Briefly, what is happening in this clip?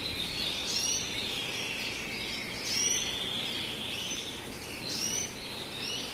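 Canaries chirping and trilling in a flight cage, many short calls overlapping without a break.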